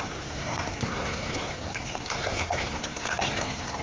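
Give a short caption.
Shallow tidal river water trickling and lapping over a gravel bank, with many small irregular drips and splashes.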